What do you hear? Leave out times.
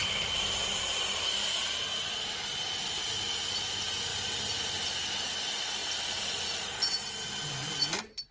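Cordless drill running steadily under load as it drills into a small metal part.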